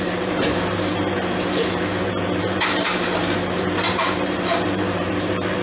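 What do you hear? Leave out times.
Candy Grand'O Vita front-loading washing machine running steadily with a blazer in the drum.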